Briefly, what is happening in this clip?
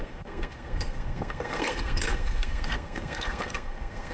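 Hand tools and metal engine parts clicking and knocking on a workbench: scattered sharp clicks.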